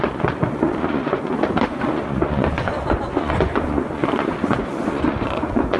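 Fireworks and firecrackers going off in many places at once: a dense, irregular run of bangs and crackles without a break, some bangs louder than others.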